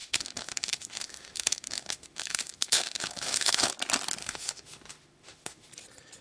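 Thin trading-card pack wrapper crinkling and tearing as a retail pack is ripped open by hand. The crackle dies down about four and a half seconds in.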